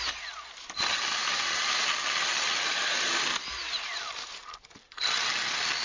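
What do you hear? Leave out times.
Milwaukee M12 Fuel Hatchet 6-inch battery pruning saw with a brushless motor, its chain running and cutting through a small limb in three bursts with a high steady whine. In the two short pauses between bursts, the motor's whine falls as it coasts down.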